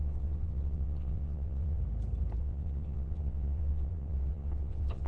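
Steady low engine and road rumble inside a moving truck's cab, with a few faint clicks near the end.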